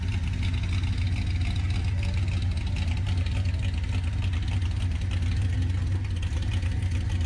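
Engine of an early-1950s Chevrolet gasser with side-exit exhaust pipes, running at low speed with a loud, steady pulsing exhaust note as the car creeps past.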